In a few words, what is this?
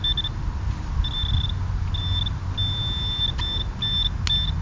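metal detector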